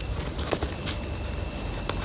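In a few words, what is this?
cockatoo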